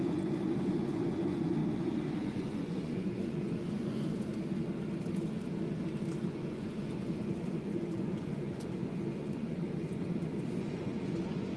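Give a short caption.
Steady low cabin drone of a Boeing 737-800's CFM56-7B jet engines at taxi power, heard from inside the passenger cabin while the aircraft rolls along the taxiway.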